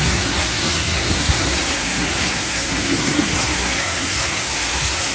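Steady, even rush of water from a small waterfall running low, falling into a rock pool.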